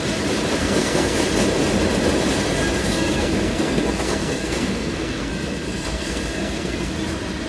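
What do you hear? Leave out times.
Freight cars of a long train rolling past on steel wheels: a steady loud rumble with clacking over the rail joints, and a faint high wheel squeal.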